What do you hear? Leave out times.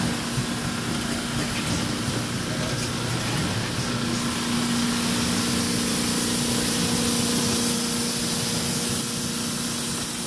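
Steady hiss and hum of plastics-processing machinery running in a large exhibition hall.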